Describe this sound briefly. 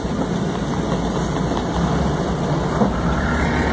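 Truck engine running steadily at low speed over a steady hiss from a wet road.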